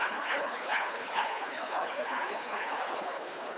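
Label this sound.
dog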